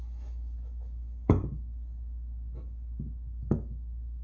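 Two sharp knocks about two seconds apart, with a few fainter taps between them, as a steel hatchet head and wooden handle blanks are handled on a workbench. A steady low hum runs underneath.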